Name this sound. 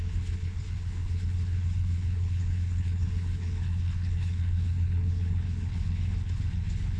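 locomotive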